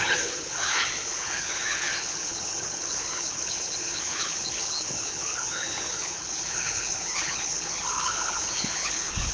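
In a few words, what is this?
macaw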